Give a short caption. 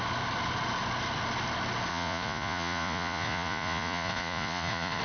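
Bizon Z056 combine harvester running while harvesting.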